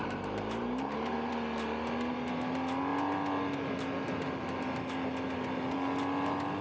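BMW R 1250 GS boxer-twin engine revving up over about a second, then running at a steady, slowly rising speed, with scattered sharp clicks over it.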